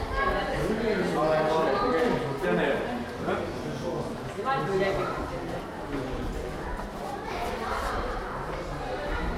Parc du Chateau, Nice, France - Descending in the lift from the park to the street
The Parc du Chateau is on a hill to the east of Nice's beaches. To get up there you can either trek up the stairs or road, or you can take the lift. This recording was made (with a ZOOM H1) on the lift journey down from the hill top to street level. When you exit the lift you walk down a tiled passage and this was filled with a long queue of people waiting to use the lift.
2 November 2014, ~13:00